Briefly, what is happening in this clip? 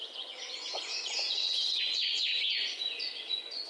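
Birdsong.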